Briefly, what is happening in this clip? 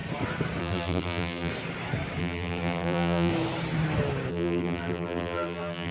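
Street traffic heard from a moving vehicle: a steady engine drone with motorcycles and cars passing, and a few indistinct voices.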